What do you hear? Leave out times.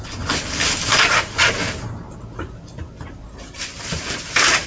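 Backyard laying hens in their coop: soft intermittent clucking mixed with scattered scratches and pecks.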